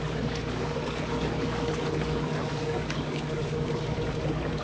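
Water trickling and splashing along the hull of a small boat moving through a canal, over a steady low hum.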